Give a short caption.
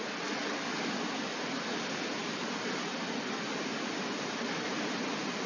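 Ocean surf breaking and washing up a beach: a steady rushing noise that swells slightly now and then.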